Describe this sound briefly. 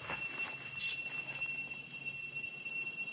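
Steady high-pitched drone of insects, one unbroken whine held at the same pitch throughout, over faint scattered clicks and rustles.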